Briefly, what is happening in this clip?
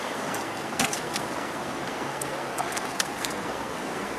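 Fast-flowing, swollen muddy river rushing steadily, with several sharp splashes as a long wooden pole is plunged into the water.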